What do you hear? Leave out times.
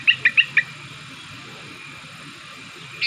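Sooty-headed bulbul calling: a brief burst of chirps.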